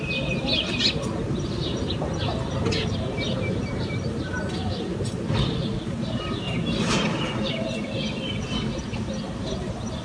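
Birds chirping faintly: short high chirps and brief whistled notes scattered throughout, over a steady low background hum.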